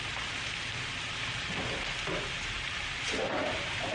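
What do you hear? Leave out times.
Rice and mixed vegetables frying in a wok over a gas flame, a steady sizzle.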